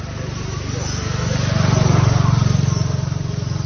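A motor vehicle's engine running close by out of sight, a low pulsing rumble that swells to its loudest about halfway through and then eases off a little, as if it is passing.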